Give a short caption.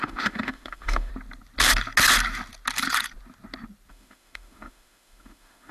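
Crunching and rustling of movement through deep snow and snow-laden brush close to the microphone.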